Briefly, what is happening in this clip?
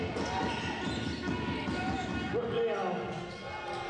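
A basketball bouncing on a wooden sports-hall court, with players and spectators shouting.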